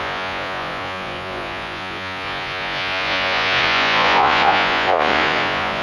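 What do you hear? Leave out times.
Small waves washing onto a sandy beach, the wash swelling and fading.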